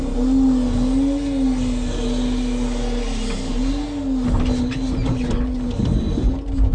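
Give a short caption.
Timber truck's log crane working: the hydraulic drive hums with a pitch that rises and falls as the crane moves.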